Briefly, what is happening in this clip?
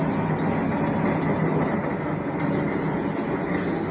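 Steady running of the diesel railcar SKR401's engine, heard from inside the passenger cabin.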